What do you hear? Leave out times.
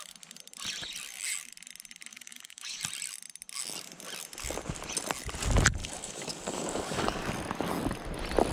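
Spinning reel being cranked while playing a hooked fish, its gears giving quick, irregular clicking and whirring.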